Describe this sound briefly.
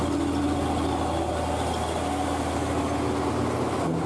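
Heavy diesel truck engines running steadily.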